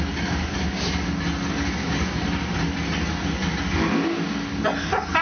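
468 cubic-inch big-block Chevy V8 running steadily on an engine dyno; a little past three and a half seconds in its note drops and wavers as the revs change.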